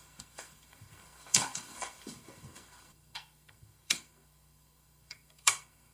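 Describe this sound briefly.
Scattered sharp clicks and light knocks of handling over a faint low hum.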